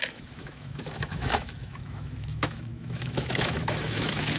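Plastic bags crinkling and hard clear plastic containers clicking and knocking as they are handled, with a few sharp clicks. A low steady hum sits underneath from about half a second in.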